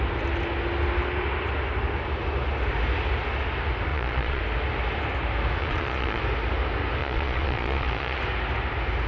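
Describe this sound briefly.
Airbus A380 jet engines (Rolls-Royce Trent 900 turbofans) running loudly as the airliner rolls along on the ground.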